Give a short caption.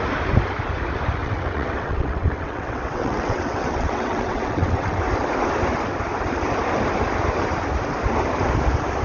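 Steady rushing noise of wind on the microphone, with gusty low buffeting throughout.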